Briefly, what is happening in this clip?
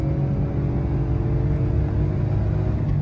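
Citroen C1's 1.0-litre three-cylinder engine, fitted with a restrictive exhaust baffle, accelerating hard from a standstill to 60 mph, heard from inside the cabin. The revs climb and fall through the gears.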